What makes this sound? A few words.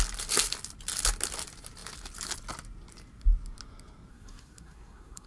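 foil wrapper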